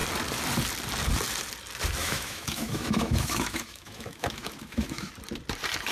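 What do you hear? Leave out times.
Foil insulation liner of a shipping box crinkling and crumpling as it is handled and pulled open by hand.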